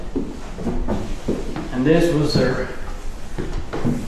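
Footsteps climbing old wooden stairs, a few separate knocks in the first two seconds, with a short indistinct voice about two seconds in.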